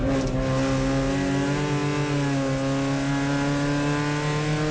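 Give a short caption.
Spec Miata's four-cylinder engine heard from inside the cockpit at racing speed.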